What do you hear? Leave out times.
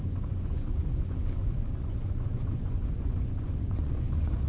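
Off-road vehicle driving along a sandy desert dirt track: a steady low rumble of engine, tyres and wind.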